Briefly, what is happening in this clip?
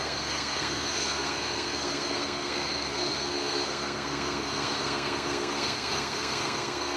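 Several BAE Hawk T1 jet trainers taxiing. Their Rolls-Royce Turbomeca Adour turbofans run at taxi power with a steady high whine over an even rush.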